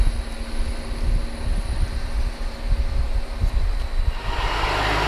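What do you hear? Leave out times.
Heavy diesel machinery running under a gusty low rumble of wind on the microphone.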